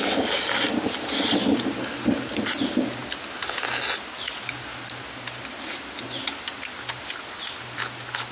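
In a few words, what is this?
eating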